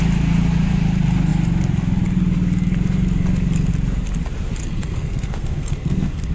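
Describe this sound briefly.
Footsteps walking along a narrow concrete alley.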